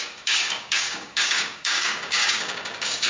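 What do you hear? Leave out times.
A 7/16 wrench tightening the mounting bolts of a sheet-metal backsplash and steel tool rack.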